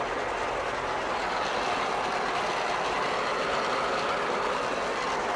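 Fortschritt E-303 self-propelled mower running while mowing, heard from inside its cab: a loud, steady mechanical din from the engine and cutting machinery.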